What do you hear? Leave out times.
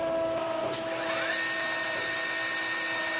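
CNC lathe running and cutting metal: a steady high whine of spindles and drives over the hiss of cutting. The pitch of the whine shifts several times as the machine changes operation.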